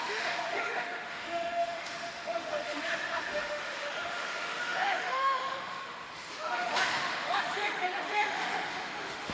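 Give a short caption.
Ice hockey play: a few loud slams of hits against the rink boards, over voices shouting and talking on and around the ice.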